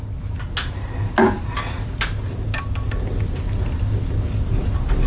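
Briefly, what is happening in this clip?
Scattered metallic clicks and taps from hose clamp pliers and a spring hose clamp as the clamp is opened and worked onto a small rubber hose.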